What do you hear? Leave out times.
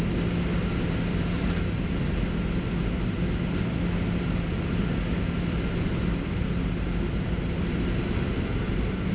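Cabin noise inside a Boeing 737-800 descending on approach: the steady rush of airflow and hum of its CFM56-7B turbofan engines.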